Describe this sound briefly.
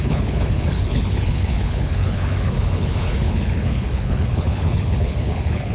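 Freight train of boxcars rolling past at speed: a loud, steady rumble of steel wheels on the rails, with scattered clicks as wheels cross rail joints.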